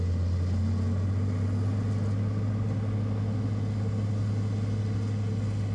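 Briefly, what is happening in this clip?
Heavy diesel engine of earthmoving equipment running steadily under load.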